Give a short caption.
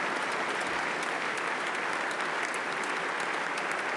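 A large audience applauding steadily without a break.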